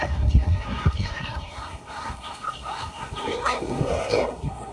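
Domestic chickens clucking and calling, with many short high chirps scattered over them and a low rumble in the first second or so.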